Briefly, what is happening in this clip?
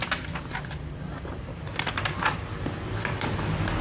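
Paper pages of a sewing machine instruction manual being turned and handled: a string of short, irregular crisp clicks and rustles.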